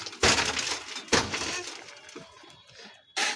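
Shovelfuls of earth and gravel thrown into a grave: four sudden gritty rushes about a second apart, each dying away.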